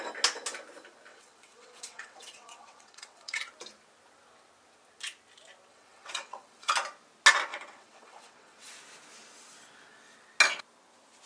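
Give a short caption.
Taps, clinks and knocks of baking prep at a stainless steel mixing bowl: eggs cracked against the bowl and plastic measuring cups knocking on the bowl's rim. A dozen or so separate sharp clicks.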